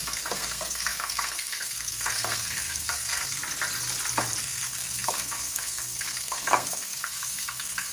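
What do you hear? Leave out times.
A catfish coated in crispy seasoned flour frying in hot oil in a wok: a steady sizzle with a few small crackles.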